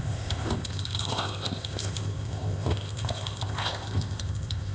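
Water splashing and sloshing around a hooked blue catfish thrashing at the surface beside the boat, over a steady low hum, with scattered light ticks.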